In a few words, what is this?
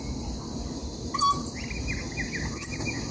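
lorikeet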